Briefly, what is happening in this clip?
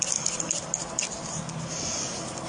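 Small moist lip smacks and ticks as freshly applied lipstick is pressed between the lips, over a faint steady hum.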